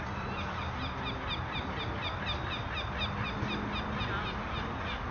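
A bird calling in a fast run of short, high chirps, about four a second, that stops about four and a half seconds in, over a steady low hum.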